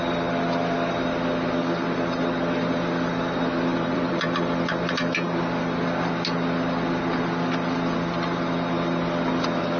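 A steady low hum, with a quick run of sharp clicks about four seconds in and one more a second later: hand tools and parts being handled during axle reinstallation.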